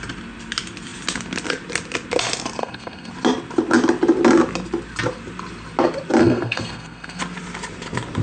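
Hands pulling apart a hollow plastic Tomy Hide Inside Winnie the Pooh stacking cup and lifting a small cardboard box out of it: irregular plastic clicks, taps and rubbing, with a few louder knocks around the middle.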